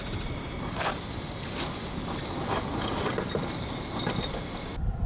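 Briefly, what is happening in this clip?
Steady high-pitched insect chirring with several sharp clicks.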